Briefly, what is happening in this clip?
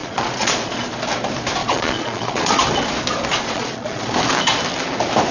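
Light-contact kung fu sparring on padded floor mats: irregular thuds and scuffs of feet and light kicks and blocks.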